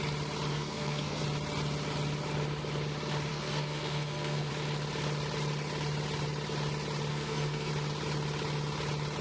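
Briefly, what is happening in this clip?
Wood chipper's single-cylinder diesel engine running at a steady speed, a loud constant hum that does not change.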